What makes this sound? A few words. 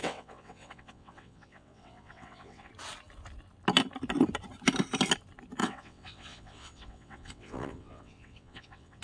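spoon on wok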